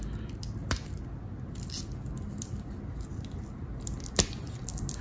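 Cotton-gloved hands handling a stainless steel watch bracelet and its clasp: soft glove rustle with scattered faint clicks of metal links, and a sharper click about four and a half seconds in.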